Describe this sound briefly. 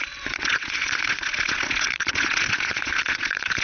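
Waterfall: a steady hiss of falling, splashing water.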